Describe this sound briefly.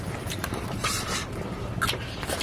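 Metal spoon clinking and scraping against a stainless steel bowl while eating: short, irregular clicks and scrapes.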